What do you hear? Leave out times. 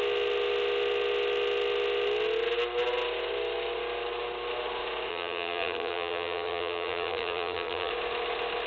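Pellet stove's Fasco convection (room) blower motor running with a steady humming whine and vibration, noise the owner is showing as a problem at startup.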